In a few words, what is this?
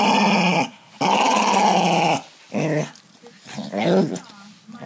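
dog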